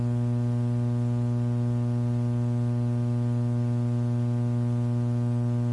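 Steady electrical mains hum, a low buzz with a ladder of evenly spaced overtones over faint hiss.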